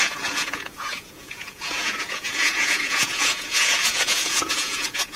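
Paper tissue rubbing around inside a chrome airbrush paint cup, wiping out leftover paint: a faint, irregular dry rustling and scraping.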